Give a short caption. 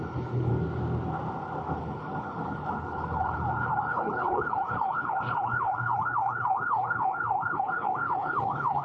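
Emergency vehicle siren over a steady hum of street traffic.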